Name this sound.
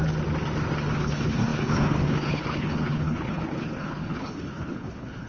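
engine and coins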